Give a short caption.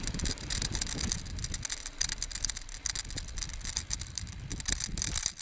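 Mountain bike rolling over stone paving, with the bike and its camera mount rattling and knocking over a low rumble.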